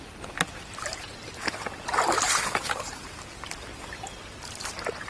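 Water sloshing and splashing around a man wading with a fishing rod, with a few sharp clicks near the start and a longer splash about two seconds in.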